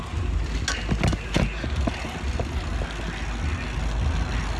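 Bicycle being ridden on pavement, heard as a low, steady rumble on a handheld phone's microphone, with three sharp clicks or rattles about a second in.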